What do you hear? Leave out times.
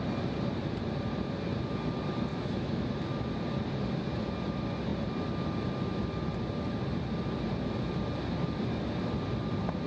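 Jet airliner running steadily: an even rushing drone with a few steady high whine tones that neither rise nor fall.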